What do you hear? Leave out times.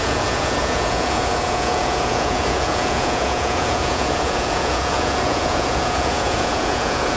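Aircraft engine and airflow noise heard inside the cockpit in flight after takeoff: a steady, unchanging rush with a thin steady whine running through it.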